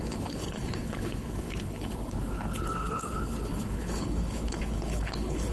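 A person chewing a slice of avocado close to the microphone: soft, wet mouth clicks scattered through the chewing.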